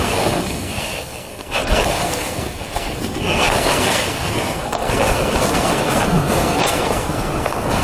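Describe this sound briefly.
Skis running through chopped-up powder snow, a continuous rushing hiss that swells and eases through the turns, mixed with wind on the microphone.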